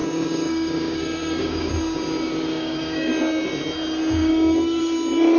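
Baseus C2 desktop capsule vacuum cleaner running with a steady motor whine as it is pushed over a wooden desk, sucking up cookie crumbs.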